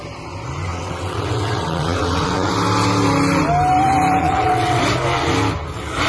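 Monster truck engine revving hard and climbing in pitch, loudest about three to four seconds in as the truck launches over a row of cars, then easing off. A brief loud burst just before the end.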